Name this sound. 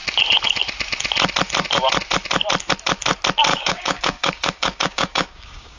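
airsoft gun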